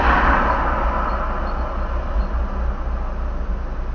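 Road traffic heard from inside a stationary car's cabin: a steady low rumble, with a passing vehicle's noise swelling and fading in the first second or so.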